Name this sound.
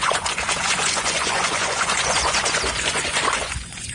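water splashing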